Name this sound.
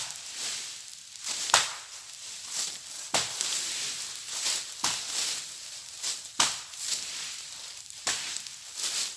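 hand tool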